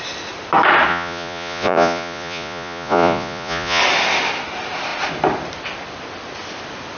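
Plywood push-block parts being handled on a plywood board: four wooden knocks as pieces are set down, the first the loudest, and a scraping slide of about a second between the third and fourth as a piece is pushed along wood.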